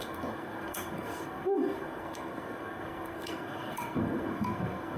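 A metal spoon scooping sauce from a glass bowl: a few light clicks and short ringing clinks against the glass, most of them about four seconds in. A brief hummed 'mm' comes just before the second second ends.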